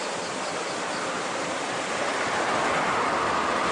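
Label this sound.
car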